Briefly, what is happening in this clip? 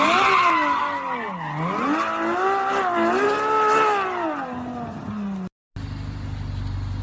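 A Ferrari V12 revving hard.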